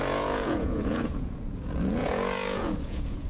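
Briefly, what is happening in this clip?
Formula Offroad Unlimited-class buggy's engine revving hard, its pitch rising and falling again and again as the throttle is blipped and held on the steep dirt climbs and slides.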